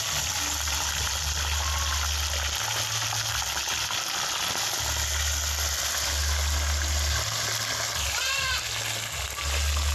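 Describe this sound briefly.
Fish frying in a small pot of hot oil, a steady dense sizzle. A low rumble comes and goes underneath.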